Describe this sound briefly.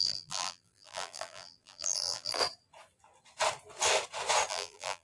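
Kittens playing with toy balls in a wire cage: irregular short bursts of scratchy rattling and scraping, some with a faint high ring.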